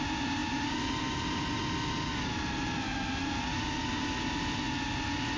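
FPV quadcopter's brushless motors and propellers whining steadily, heard through the onboard GoPro. The pitch dips a little around the middle and rises again as the throttle changes.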